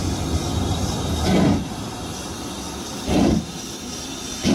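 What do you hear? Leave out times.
Steam locomotive pulling away: a steady hiss of steam.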